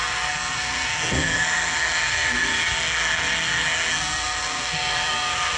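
Cordless electric pet clipper running steadily as it trims the hair along a dog's lip line, with one short knock about a second in.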